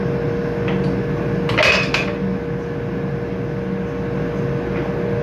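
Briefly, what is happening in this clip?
A steady hum.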